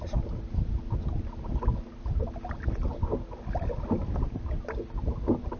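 Small waves lapping and slapping against a bass boat's hull, with wind buffeting the microphone and a faint steady hum underneath.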